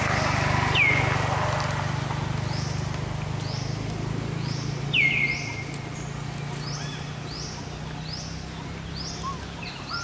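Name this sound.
bird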